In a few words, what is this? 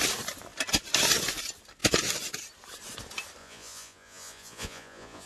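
snow handling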